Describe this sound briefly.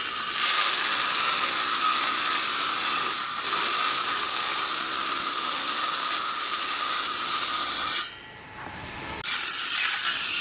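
Circular table saw ripping a wide wooden board: a loud, steady whine over cutting noise.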